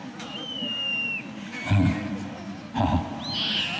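Two sharp thumps about a second apart. A thin high whistle, falling slightly in pitch, is heard in the first second and a half, and another curved whistle comes near the end.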